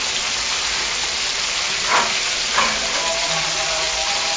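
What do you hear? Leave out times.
Small whole fish deep-frying in hot oil in a wok: a steady sizzle, with a few sharp pops of spitting oil.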